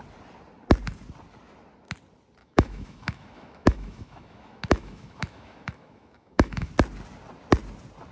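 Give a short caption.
Hardcore Pyro Bloody Spawn Kill, a 19-shot consumer firework cake, firing shot after shot.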